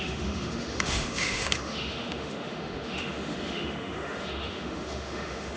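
Streamside ambience: a steady rush of river water under repeated short songbird chirps, with two brief louder hissing bursts, about half a second in and near the end.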